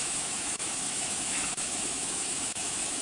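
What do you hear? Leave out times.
Automatic two-station keg washer running its wash cycle.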